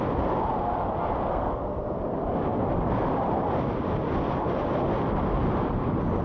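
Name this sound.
wind noise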